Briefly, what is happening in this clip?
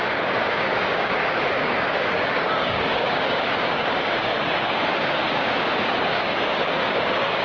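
Steady rushing of a mountain river running fast over boulders and rocks.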